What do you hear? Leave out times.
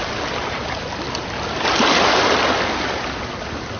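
Hands scooping and pressing a crumbly mixture of toasted semolina and date paste in a bowl and packing it into a wooden mould.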